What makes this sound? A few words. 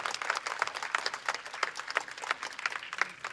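applause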